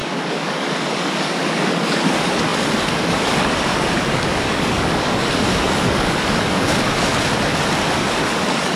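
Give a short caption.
Class 4 river rapid rushing and churning around a kayak, heard from the boat.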